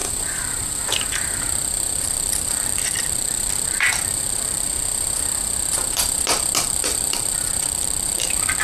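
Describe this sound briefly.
Eggs cracked into a glass bowl and beaten with a steel spoon.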